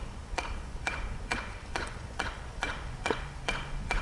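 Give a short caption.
Hatchet being batoned to split a short log.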